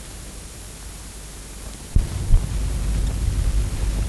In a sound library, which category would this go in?
Sound effects > Other